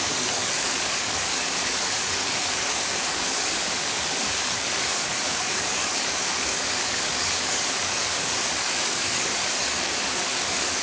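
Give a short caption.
Waterfall cascading over rock ledges.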